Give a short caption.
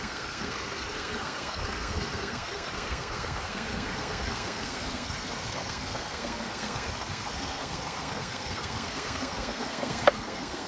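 Shallow rocky stream running and trickling over stones, a steady water sound.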